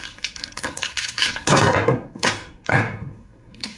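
Small plastic paint jars clicking against each other and knocking on a tabletop as they are handled and set down. A quick run of light clicks gives way to about three louder knocks.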